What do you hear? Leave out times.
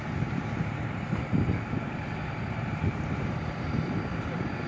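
Tractor engine running steadily as it slowly pulls a potato-planting rig, with wind on the microphone.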